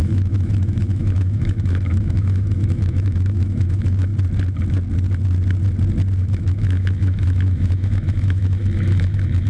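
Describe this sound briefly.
A steady, loud low rumble with no change in level, with faint scattered ticks over it.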